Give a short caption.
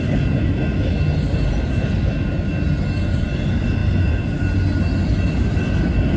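Double-stack container train's loaded well cars rolling past: a loud, steady low rumble of steel wheels on the rails, with thin high ringing tones from the wheels running through it.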